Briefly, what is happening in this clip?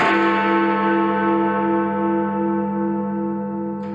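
Big Ben, the Great Bell in the Elizabeth Tower of the Palace of Westminster, striking the hour.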